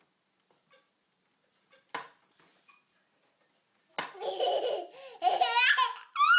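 Toddler laughing: a run of loud, high-pitched giggles with rising and falling pitch starting about four seconds in, after one short sharp sound about two seconds in.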